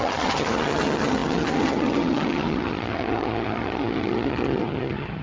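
An aircraft flying past, its engine noise loudest over the first two seconds or so and then easing off, with a slight drop in pitch as it goes by.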